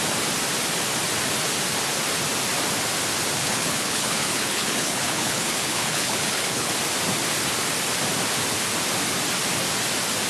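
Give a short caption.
Steady, loud hiss of static, even throughout, with no other sound over it.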